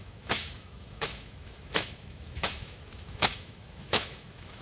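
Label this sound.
palm frond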